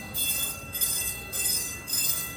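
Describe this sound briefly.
Park railway passenger cars rolling past and away, their wheels rumbling on the rails.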